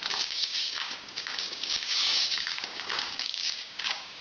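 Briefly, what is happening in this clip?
Hand rubbing, scratching and picking at a taped cardboard shipping box, giving irregular scratchy rustling and crinkling with bits of tearing.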